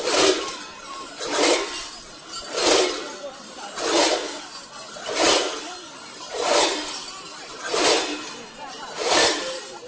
M.Lampis Mamoiada: Mamuthones Parade